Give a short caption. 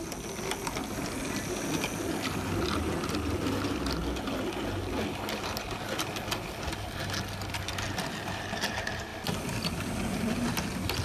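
Model railway trains running: small electric locomotive motors whirring steadily, with wheels clicking over rail joints and points.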